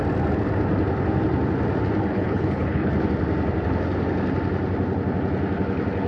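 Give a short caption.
Alco-designed 48 and 49 class diesel locomotives running past under load, their engines loud and steady.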